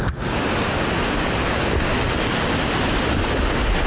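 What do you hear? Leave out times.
Whitewater rapids rushing close around a kayak as it runs down through them: a continuous, loud churning rush of water.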